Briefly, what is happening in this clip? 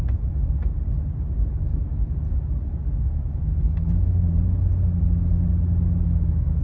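2008 Chevrolet Corvette's V8 running steadily at low revs while cruising, heard from inside the cabin as a deep, even drone.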